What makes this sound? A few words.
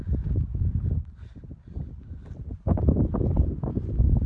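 wind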